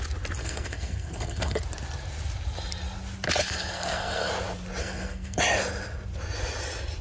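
Digging among loose stones and soil: two sharp knocks about two seconds apart, the first much louder, over a steady low rumble.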